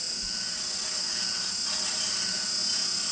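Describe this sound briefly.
A steady high-pitched hiss.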